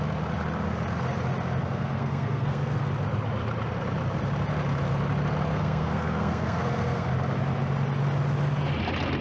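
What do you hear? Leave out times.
Heavy tracked missile launcher vehicle's engine running.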